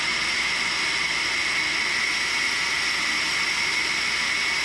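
1942 Cincinnati universal tool and cutter grinder running with its thin wheel sawing into a bar of raw carbide: a steady mechanical whine and hiss that does not change.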